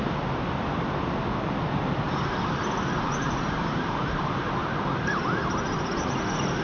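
Steady hum of city traffic, with a distant siren wailing rapidly up and down from about two seconds in.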